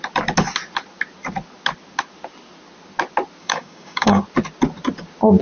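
Typing on a computer keyboard: irregular runs of keystroke clicks, with a pause of about a second midway.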